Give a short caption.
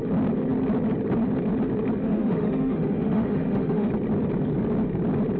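Steady, loud drone of a knobby 29-inch mountain-bike tyre rolling on asphalt at a constant speed, mixed with wind on the microphone.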